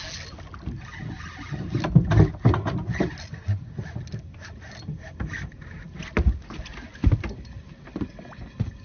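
Water lapping and slapping against a small boat's hull, with irregular knocks and thumps. A short burst of hiss comes at the very start.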